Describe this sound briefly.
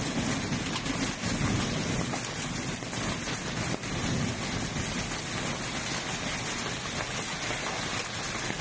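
Heavy rain with hail pelting a paved road, a dense steady hiss.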